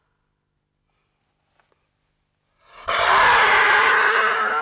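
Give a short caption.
Goose hissing.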